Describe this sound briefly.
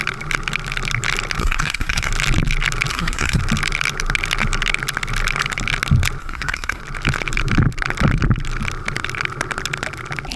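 Heavy rain falling on the water and the boat.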